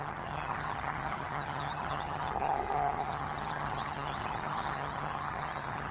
The recording was made on 30. 05. 2022. in Budapest, Liszt Ferenc International Airport. Not the best quality but usable.